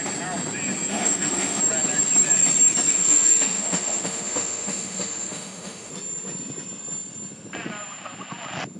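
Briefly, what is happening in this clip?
Freight train's covered hopper and tank cars rolling past on steel wheels, with a steady high-pitched whine over the rumble of the rail.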